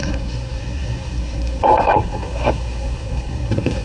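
Metal cooking utensils clattering at a grill: a loud clatter about two seconds in, with a faint ringing tone after it, and a smaller clatter near the end, over a steady low rumble.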